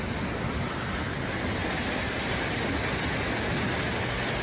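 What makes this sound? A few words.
ocean waves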